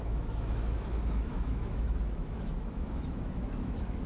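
Wind buffeting the action camera's microphone as a loud, steady low rumble that flutters in level.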